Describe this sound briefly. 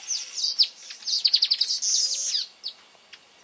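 Male weavers chattering and singing at their nests: scattered bursts of rapid, buzzy twittering, several in a row, with quieter gaps between.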